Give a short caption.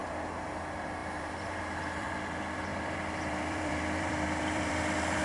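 Boeing 737-800 jet engines (CFM56-7B turbofans) at takeoff power: a steady rumble and hiss.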